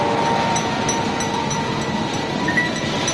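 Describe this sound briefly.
Eerie horror soundtrack: a wavering, wailing tone that slowly rises and falls in pitch over a steady rushing noise.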